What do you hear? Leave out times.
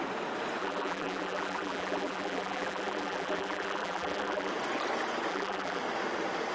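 Fish rising to Hexagenia mayflies on the surface.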